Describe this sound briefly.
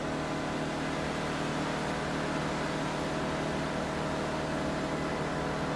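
Scania V8 engine driving an ERJO 9/93 drum wood chipper, running steadily.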